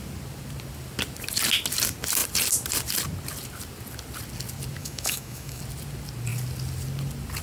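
Glossy slime mixed with sequins being squeezed, stretched and folded by hand: a quick run of sticky crackles and pops from about a half to two and a half seconds in, then softer, sparser squishing.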